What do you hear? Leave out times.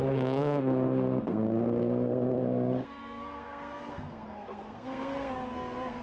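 Rally cars driven hard on gravel stages: engines revving up and dropping back with each gear change as the cars pass.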